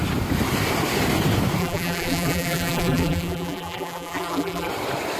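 Small sea waves breaking and washing up a sandy shore, with wind buffeting the microphone. The wind rumble eases for a second or so about three and a half seconds in, then returns.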